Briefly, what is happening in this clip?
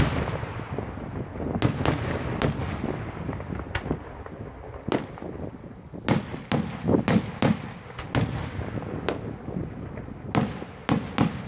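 Daytime aerial fireworks shells bursting overhead.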